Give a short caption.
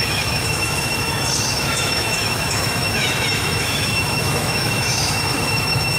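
Steady background ambience.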